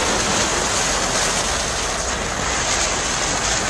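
Small ring-shaped ground spinner fireworks burning on ice, giving a steady fizzing hiss as they spin and spray sparks.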